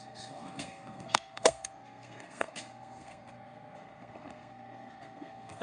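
Handling noise from a camera being picked up and moved: a few sharp knocks and clicks between about one and two and a half seconds in, over a steady faint hum.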